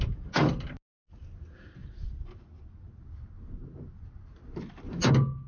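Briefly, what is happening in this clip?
The freshly greased door latch and handle linkage of a 1973 GMC truck's driver door, worked over and over.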